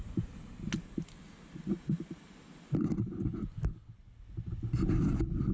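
Gusting low rumble of wind on the microphone, with a few sharp clicks of the camera being handled, the loudest about four seconds in.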